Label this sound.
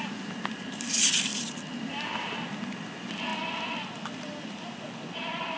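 animal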